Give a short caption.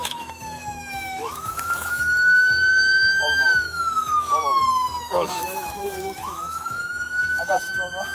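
Police car siren in a slow wail: each cycle climbs quickly, holds high.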